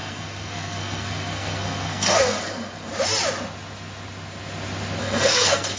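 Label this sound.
starter motor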